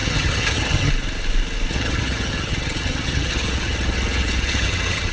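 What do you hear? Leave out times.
Off-road motorcycle engine running at low revs as the bike picks its way along a rough lane, the throttle opening and easing off.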